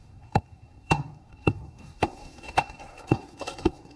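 Stone pestle pounding chopped green herbs in a stone mortar: sharp, evenly paced knocks, about two a second, eight in all.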